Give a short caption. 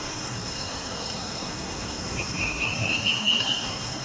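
Outdoor nature ambience.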